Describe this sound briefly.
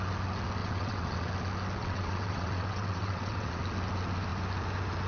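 International 1256 tractor's diesel engine running steadily at an even speed, with a strong low hum.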